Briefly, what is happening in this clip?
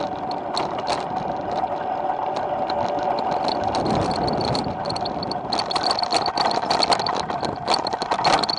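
Loaded touring bicycle being ridden, its rear carrier and strapped-on bags rattling and jolting over rough pavement, over a steady hum of riding noise.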